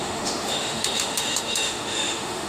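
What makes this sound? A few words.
dry leaf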